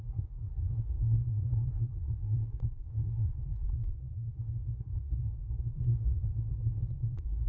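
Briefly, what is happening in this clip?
Steady low rumble of a road bike's rear tyre rolling on tarmac, with wind buffeting the GoPro mounted beside the rear wheel.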